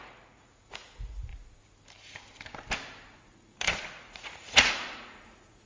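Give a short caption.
Pages of a thick book being leafed through: a series of short paper flicks and rustles, about seven over the stretch.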